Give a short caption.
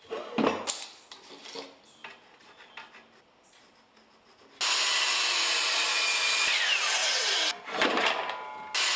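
DeWalt sliding miter saw crosscutting walnut boards.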